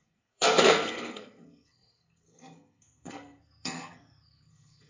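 Steel kitchenware knocking: a loud clatter under a second in that rings out briefly, then four lighter knocks of a steel ladle and plate against the cooking pan.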